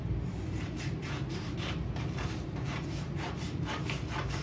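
Scissors snipping through a folded sheet of card along its crease: a steady series of short cutting snips, about two to three a second, with the paper rustling.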